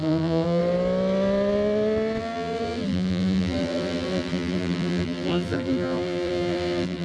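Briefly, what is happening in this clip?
Triumph Daytona 675's three-cylinder engine heard from the rider's helmet, with wind and road noise.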